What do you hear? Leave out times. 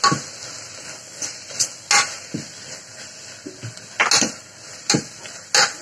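Steel ladle stirring a thick onion-tomato masala in a metal pressure cooker, clinking and scraping irregularly against the pot's sides and bottom, over a faint steady sizzle of the masala frying.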